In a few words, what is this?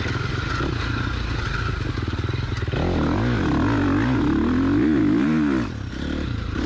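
dirt bike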